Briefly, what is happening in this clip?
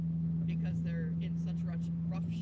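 Inside a moving car: a steady low hum of engine and road noise in the cabin, under a woman talking.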